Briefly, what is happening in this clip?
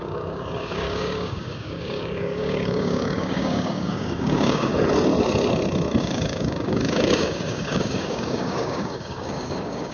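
Coleman minibike's small engine running as it is ridden over sand, its pitch rising and falling with the throttle.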